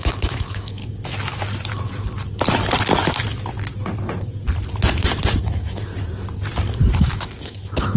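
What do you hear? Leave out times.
Thin foil wrapper being crinkled and peeled off a plastic surprise egg.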